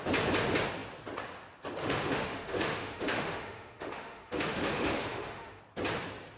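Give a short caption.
Handgun shots in an indoor shooting range, among them a Glock 43 9mm pistol.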